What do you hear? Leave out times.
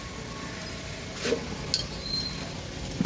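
A few light metal clinks and knocks from tools and hardware being handled.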